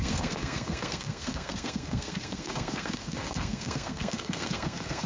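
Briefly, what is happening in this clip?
Zwartbles sheep moving over grass close by: a run of soft, irregular steps and rustles from hooves and feet on the turf.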